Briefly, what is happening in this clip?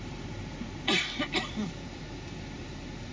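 Steady low rumble of a shuttle bus's engine and cabin as it creeps forward.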